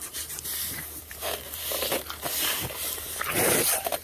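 A bull breathing and sniffing right at the microphone: a few short puffs of breath, the strongest about three and a half seconds in.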